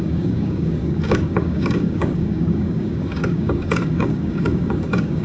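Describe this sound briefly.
Scissors snipping through black fabric.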